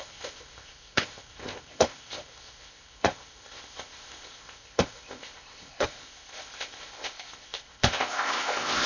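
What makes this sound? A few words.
chopping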